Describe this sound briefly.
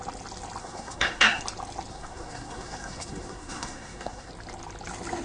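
Curd being poured into a simmering egg kurma in a clay pot and stirred in with a ladle: faint wet pouring and stirring sounds.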